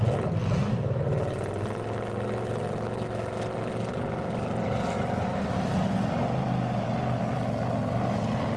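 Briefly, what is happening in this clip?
Several demolition derby cars' engines revving hard together, with now and then the bang of car bodies crashing into one another.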